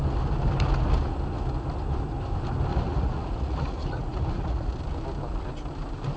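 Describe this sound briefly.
Car driving, heard from inside through a dashcam.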